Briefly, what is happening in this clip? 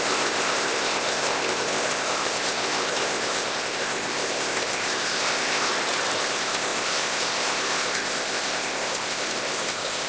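Whitewater rushing steadily through a narrow rocky channel: a continuous, even roar of turbulent, foaming water.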